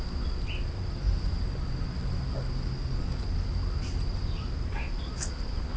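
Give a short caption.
Insects chirring in a steady high-pitched drone, with a low rumble underneath and a few light clicks as grilled mussel shells are handled.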